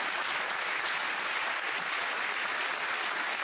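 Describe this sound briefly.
Large audience applauding steadily, a dense patter of many hands clapping.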